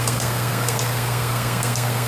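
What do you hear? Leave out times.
Computer mouse buttons clicking, irregular and often in quick pairs, as layers and tools are selected in a painting program. A steady low hum runs underneath.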